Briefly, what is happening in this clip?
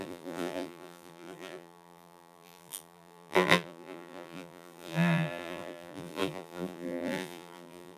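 Product packaging being handled and opened by hand: scattered sharp clicks and crinkling rustles.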